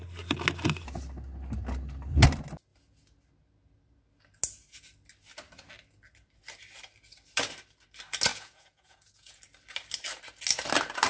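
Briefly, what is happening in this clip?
Unpacking shopping by hand: packaging rustling and tearing, and plastic food containers and a plastic bottle knocking and clattering on a countertop, in many short bursts.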